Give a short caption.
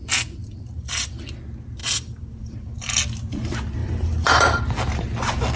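Light handling of metal tools and loose wheel studs.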